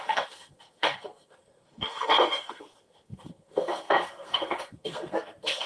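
Bassinet frame parts being unpacked from a cardboard box: plastic wrapping rustling and crinkling in irregular bursts, with knocks and clinks of the parts against each other and the box.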